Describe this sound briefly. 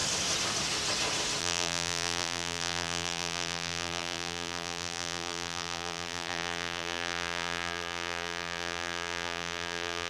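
Steam train running away into the distance, the noise of its wheels on the track and its steam hiss fading steadily.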